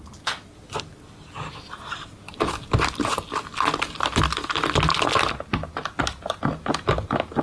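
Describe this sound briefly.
Hand work on small parts at a bench.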